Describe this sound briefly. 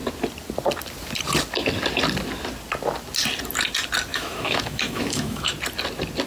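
A person chewing citrus wedges with the mouth close to the microphone: irregular short smacks and clicks of chewing throughout, with no words.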